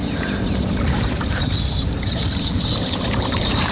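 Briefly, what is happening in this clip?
River water sloshing and lapping close to a camera held at the water's surface.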